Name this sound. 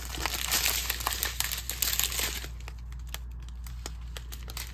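plastic bag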